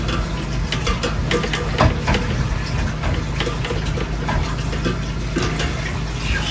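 Water trickling with irregular light clicks over a steady low machine hum, while a drain inspection camera's push cable is fed down the pipe.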